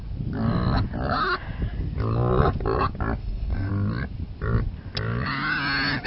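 A herd of pigs and piglets grunting and oinking in a quick run of short calls as they rush out into the yard.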